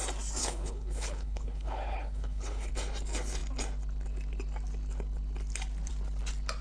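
Close-miked eating sounds: biting into and chewing a braised pork knuckle, its sticky skin and meat pulled apart with plastic-gloved hands, with wet smacks and clicks throughout. A steady low hum sits underneath.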